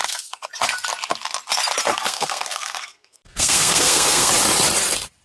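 Car tyre crushing light-bulb-shaped glass containers full of small coloured balls: a run of sharp cracks and clinks for about three seconds as the glass breaks. After a short gap, a loud, dense crunch lasting about two seconds as the tyre flattens a pile of puffed crispy snacks.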